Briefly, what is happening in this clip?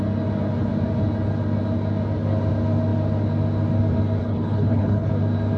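Heavy diesel engine of a Demag AC 300 mobile crane running steadily at a constant pitch while the crane holds and places a 40-ton concrete beam.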